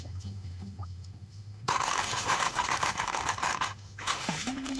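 Muddy pond water splashing and draining through a woven bamboo fish sieve, in a loud crackling burst about one and a half seconds in and a shorter one about four seconds in.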